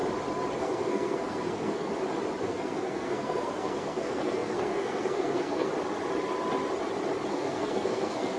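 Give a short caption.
Steady hum and rumble inside a Tatra T3SU tram, with a faint thin whine above it and no wheel clatter.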